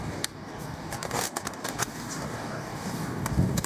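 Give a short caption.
Overvolted double squirrel-cage blower fan motor arcing at its brushes, crackling and spitting irregularly over a low motor hum; the arcing is the sign of the motor failing under too much voltage.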